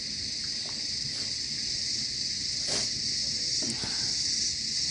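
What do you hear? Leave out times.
Steady high-pitched chirring of insects, slowly growing louder, with a few faint clicks over it.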